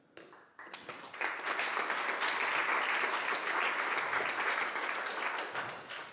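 Audience applauding, starting about half a second in, holding steady, then fading out near the end.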